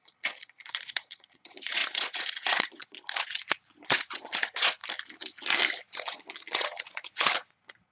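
The foil wrapper of a Panini Prizm basketball card pack crinkles and tears as it is opened by hand, in a rapid run of crackles that stops shortly before the end.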